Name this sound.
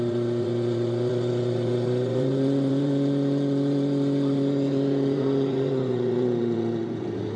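fire pump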